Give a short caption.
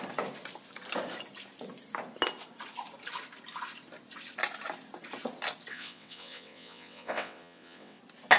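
Steel rebar clinking and clanking against a steel bending pipe and the steel pins of a wooden jig as it is bent by hand into rings.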